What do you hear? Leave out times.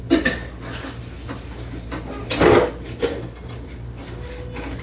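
Kitchenware clattering in a low kitchen cabinet as things are moved about inside it: a few separate knocks.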